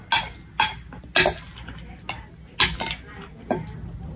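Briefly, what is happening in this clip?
Cutlery clinking against a plate while food is scooped and mixed.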